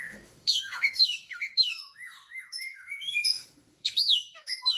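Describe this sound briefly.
Javan myna singing: phrases of short, sharp chirps and whistles repeated in quick runs, with brief pauses between them.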